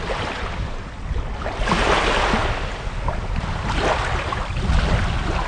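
Small waves lapping onto a coarse sand beach, washing in a few surges, with wind rumbling on the microphone.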